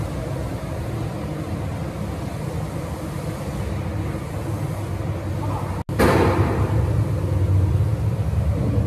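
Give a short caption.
Steady low rumble with a faint hum: background noise inside a large bus terminus building.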